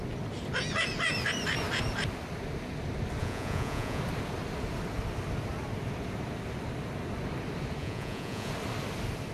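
Sea surf breaking and washing up the beach in a steady rush, with wind on the microphone. About half a second in, a brief wavering call rises over the surf for about a second and a half.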